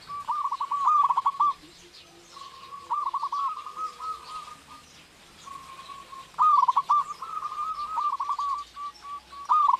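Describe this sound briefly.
Zebra dove (local perkutut) singing its loud, big-voiced coo.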